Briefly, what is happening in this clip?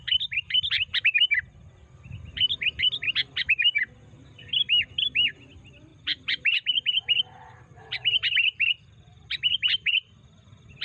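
Sooty-headed bulbul calling noisily and excitedly.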